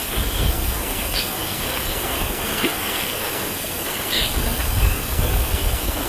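Outdoor ambience: a low, uneven rumble of wind on the microphone, with three faint, short bird chirps about three seconds apart.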